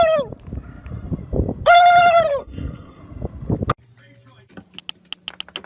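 A turkey gobbling twice: two loud, warbling calls about two seconds apart. A few faint quick clicks follow near the end.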